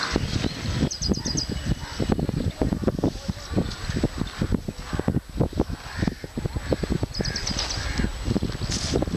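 Wind buffeting the camera microphone in gusts. A bird chirps a quick run of high notes twice, about half a second in and again about seven seconds in.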